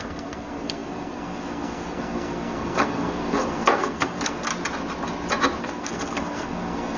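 Handling noise: scattered knocks and scrapes as a wooden block is fitted by hand against the sheet-metal base pan of a window air conditioner, over a steady background hum.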